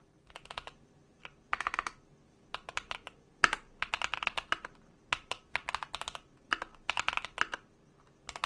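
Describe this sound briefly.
Typing on a custom-built Keychron Q1 aluminium mechanical keyboard with lubed Akko Purple Lavender switches over a PE foam layer: rapid keystrokes in word-length bursts with brief pauses between.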